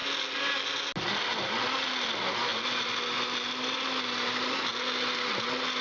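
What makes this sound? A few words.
blender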